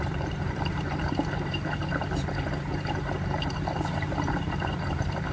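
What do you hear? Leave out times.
Water bubbling steadily in a glass dab rig as a dab is inhaled through it, over a low steady hum.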